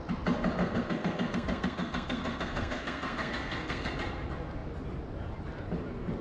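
Light-rail train passing at street level, its wheels clacking in a steady rhythm.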